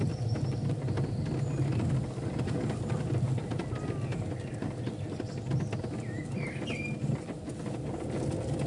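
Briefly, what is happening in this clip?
Car running slowly along an unpaved dirt lane, heard from inside the cabin: a steady low engine and tyre rumble with light crunching from the track surface.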